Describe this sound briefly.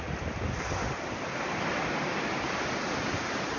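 Atlantic Ocean surf breaking and washing up a sandy beach.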